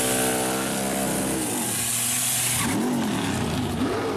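Buick Grand National doing a burnout: the engine is held at steady high revs while the spinning rear tyres hiss. About three seconds in, the hiss drops away and the engine revs rise and fall.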